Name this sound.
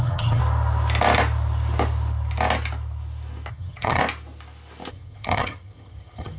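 rocking chair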